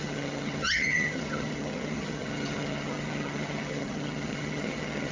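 A Cavalier King Charles Spaniel puppy gives one short, high yelp that rises in pitch about half a second in, over a steady low hum.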